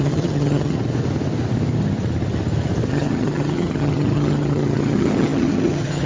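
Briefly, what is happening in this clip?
Motorcycle engine running at low speed in slow, congested city traffic, mixed with the engines of the surrounding cars, motorcycles and trucks.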